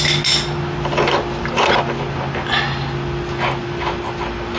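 Light metal clinks and taps of a steel socket and extension being pulled off a pitman arm nut and the loosened nut being handled, a handful of sharp clicks with the loudest about two seconds in.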